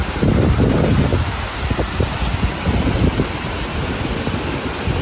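Wind buffeting the microphone in uneven low gusts. Near the end it cuts abruptly to a steady hum.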